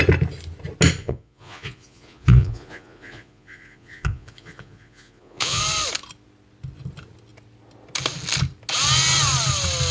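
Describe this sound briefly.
Metal parts of an angle grinder's gear head clinking and knocking as they are handled.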